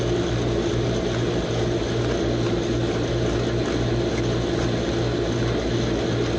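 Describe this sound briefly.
Steel spatulas scraping and tapping on the frozen steel plate of a rolled-ice-cream machine as a crushed-Cheetos-popcorn ice cream mix is smoothed flat, over the machine's steady low hum.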